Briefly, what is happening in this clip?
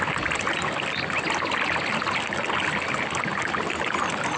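Shallow river babbling and trickling steadily, a dense even splashing of running water.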